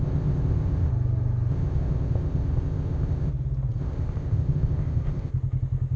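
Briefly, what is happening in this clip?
Polaris RZR side-by-side's engine running while driving on gravel.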